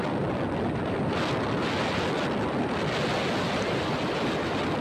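Wind buffeting the microphone on a moving motorcycle: a loud, steady rushing noise.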